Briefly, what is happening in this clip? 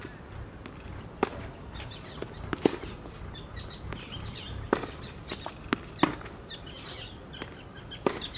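Tennis ball being hit back and forth in a rally on a hard court.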